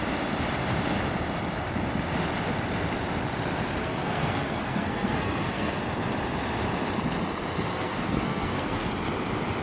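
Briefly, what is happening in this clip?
Steady rushing hiss of a steaming hydrothermal vent, with wind buffeting the microphone.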